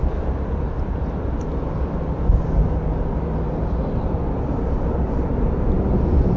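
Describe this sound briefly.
Steady low rumble of road traffic on the highway bridge overhead.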